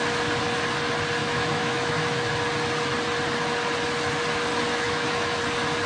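Swimming-pool filtration pump with its new electric motor running steadily after priming: an even hum with a steady mid-pitched tone over a rush of water and fan noise. It cuts in just after the start and stops abruptly near the end.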